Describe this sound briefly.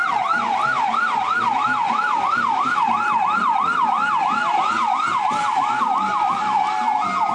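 Emergency vehicle sirens.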